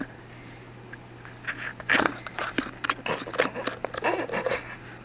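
Handling noise on a handheld camera: scattered rubs, taps and rustles as a leopard gecko clambers over the hand holding it and the camera is jostled. A steady low hum runs underneath.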